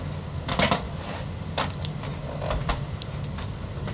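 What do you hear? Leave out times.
Irregular light clicks and knocks, about a dozen, over a low steady hum: handling noise from a handheld camera and footsteps as it moves through a boat cabin onto a wooden-floored corridor.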